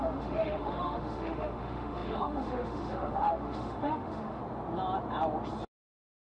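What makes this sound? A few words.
vehicle horn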